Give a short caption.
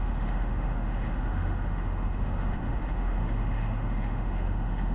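Steady low rumble of a moving vehicle's engine and tyres, heard from inside its cab.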